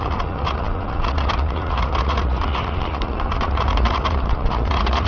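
Car on the move: a loud, steady low rumble with many quick, irregular knocks and rattles over it.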